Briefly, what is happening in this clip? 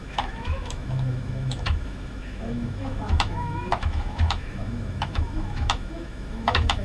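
Computer mouse and keyboard clicking while selecting in a 3D program.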